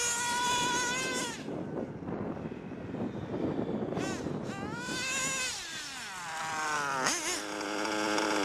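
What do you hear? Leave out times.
Small nitro two-stroke glow engine of an OFNA Violator 1/8 buggy, modified OS .30 VG, revving hard in repeated bursts. The pitch climbs on the throttle and drops off, and the sound falls quieter a few times between runs.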